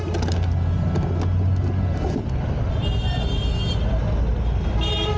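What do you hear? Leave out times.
Street traffic with vehicle horns honking again and again, some short toots and some longer blasts, over the steady rumble of running engines.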